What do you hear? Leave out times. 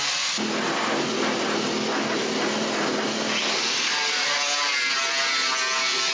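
Handheld DeWalt angle grinder with an abrasive disc running steadily against a steel tube frame, grinding off surface rust with a loud, high grinding hiss.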